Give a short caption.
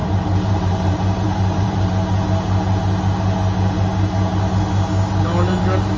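Bendix front-loading washing machine in its final spin at up to 1000 rpm, its drum spinning an unbalanced load.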